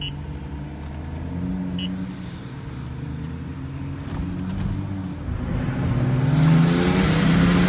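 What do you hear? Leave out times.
Car engine heard from inside the cabin, accelerating hard through the gears. The revs climb in several long rising sweeps, the pitch dropping back at each shift.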